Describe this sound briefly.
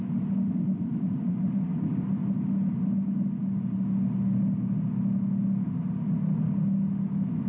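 A steady low mechanical hum that does not change in pitch or level.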